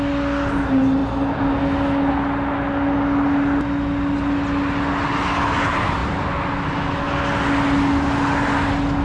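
A vehicle engine running with a steady, even hum under road noise. The noise swells briefly twice.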